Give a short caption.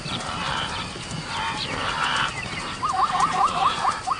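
Animal calls at night: soft scattered calls.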